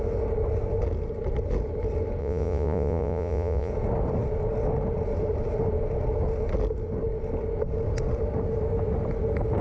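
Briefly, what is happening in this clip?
Wind and road noise on a camera riding on a moving bicycle, with a steady hum running throughout.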